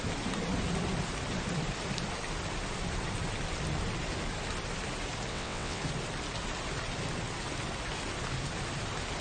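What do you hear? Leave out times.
Heavy rain pouring steadily, a dense even hiss with fine drop ticks.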